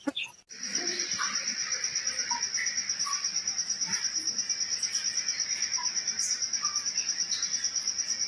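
A faint cricket chirping in a steady, rapid trill of evenly spaced high pulses, starting suddenly about half a second in. It is preceded by a few soft taps and clicks.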